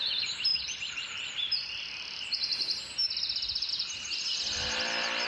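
Birds chirping and trilling, with fast repeated trills in the middle. About five seconds in, a small engine starts running steadily underneath them.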